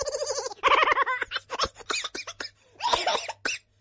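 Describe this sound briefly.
A person laughing in quick, high bursts.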